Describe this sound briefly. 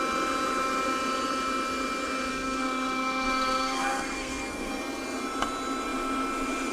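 Kärcher WV6 Plus battery window vacuum running, its suction motor giving a steady whine as the squeegee head is drawn over a glass pane, sucking up the cleaning water.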